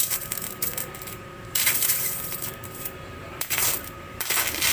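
TIG welding arc on an aluminium-alloy motorcycle crankcase, crackling and hissing in irregular spells as filler rod is fed in and sparks fly. A faint steady high whine runs underneath.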